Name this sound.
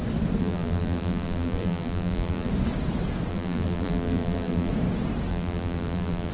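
insects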